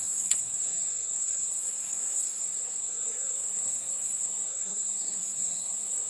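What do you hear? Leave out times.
Steady, high-pitched drone of a summer insect chorus, with a few faint short clicks.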